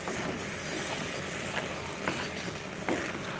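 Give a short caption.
Diced prickly pear cactus pads (palma) frying in lard in a metal pan: a faint, steady sizzle, with a few light scrapes and taps of a wooden spoon stirring them.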